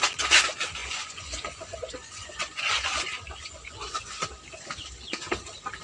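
Oil crackling and sizzling as batter cakes fry in woks over a wood fire, with hens clucking.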